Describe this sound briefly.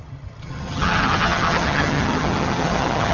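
Cabin sound of a Mercedes E300e plug-in hybrid under way: heavy road rumble with its 2.0-litre four-cylinder petrol engine rising and falling in pitch as it accelerates, and two loud rushing swells of wind and road noise.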